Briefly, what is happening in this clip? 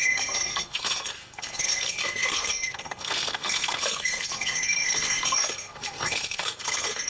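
Homemade hand-cranked kinetic object of bent wire, wooden spools and rubber-band drives clattering and rattling as it turns.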